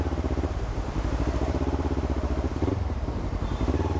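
Kawasaki Ninja 300's parallel-twin engine with a loud aftermarket exhaust, running at low revs as the bike rolls slowly; the note eases off briefly about a second in and again about three seconds in.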